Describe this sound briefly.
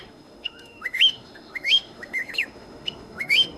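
Small parrots chirping.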